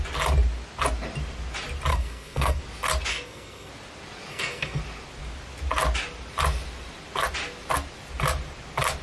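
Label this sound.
fly tying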